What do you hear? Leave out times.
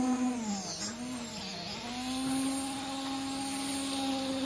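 Hand-held concrete poker vibrator running with a steady high hum.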